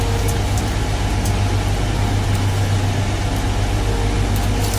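Steady low hum with an even hiss over it, and a few faint ticks.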